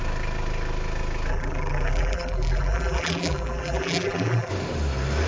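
2000 Toyota Hiace's 3.0-litre four-cylinder turbo diesel engine idling, then revved in a series of short blips starting about two seconds in, heard at the rear of the van with the engine still cold.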